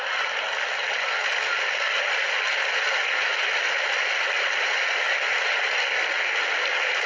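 Theatre audience applauding, a dense, even clapping that holds steady for several seconds and eases slightly near the end.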